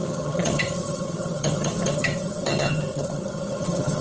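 Butter sizzling as it melts in a pot, stirred with a spatula that clicks against the pot a few times, the loudest clicks a little under three seconds in. A steady hum runs underneath.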